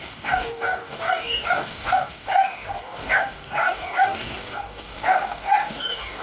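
Newborn kittens mewing from inside a plastic garbage bag: a steady run of short, high cries, about two or three a second.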